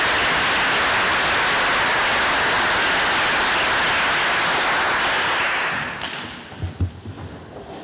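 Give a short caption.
Audience applauding steadily.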